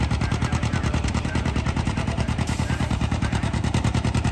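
John Deere two-cylinder tractor engine labouring under full load as it pulls a weight-transfer sled, its exhaust popping in a rapid, even beat.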